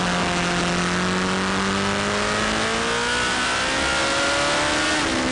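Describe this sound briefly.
Onboard sound of a Honda CBR1000 inline-four sportbike engine at speed on track, under heavy wind rush.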